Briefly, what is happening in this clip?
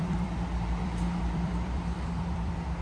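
City street traffic.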